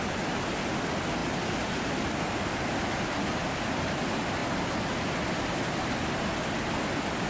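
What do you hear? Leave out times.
Kettle River in high flood pouring as white water through the rocky Cascades canyon: a loud, steady, even rush of water.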